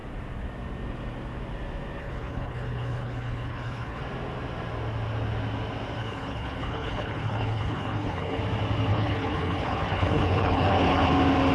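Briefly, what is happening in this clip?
A Class 66 diesel locomotive with an EMD two-stroke V12 engine approaches.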